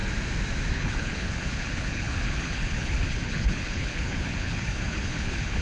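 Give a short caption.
Victoria Falls' falling water making a steady, unbroken rushing noise.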